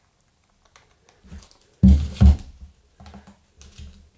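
Plastic case of an Amstrad PenPad PDA600 being handled on a wooden table: two heavy knocks about two seconds in, then small clicks and rustles as the battery cover is worked back into place.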